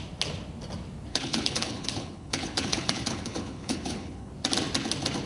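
Typewriter keys clacking: a couple of single strokes, then quick runs of typing in bursts with short pauses between them.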